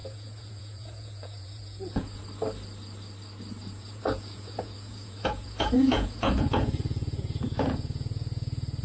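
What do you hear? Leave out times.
Crickets chirring steadily over a low hum.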